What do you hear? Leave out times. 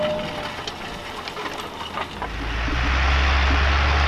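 Fendt 920 Vario TMS tractor's MAN six-cylinder diesel running under load while pulling a disc harrow through tilled soil.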